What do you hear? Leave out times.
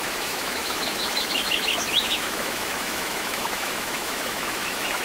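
Rocky forest stream rushing steadily over boulders, with songbirds singing over it: scattered chirps and several quick trills.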